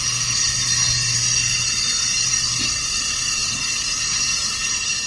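Steady hiss of compressed shop air pressurizing a cylinder of a 4.8 L Chevy V8 through the spark plug hole, with air leaking past the piston rings into the crankcase (blow-by). A low hum runs underneath and fades a few seconds in.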